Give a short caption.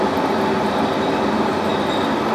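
Metal lathe running steadily with its chuck spinning, giving a constant even machine hum.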